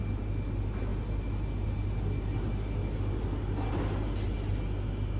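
Steady low rumble of background noise with a low hum, and a brief rustling burst about three and a half seconds in.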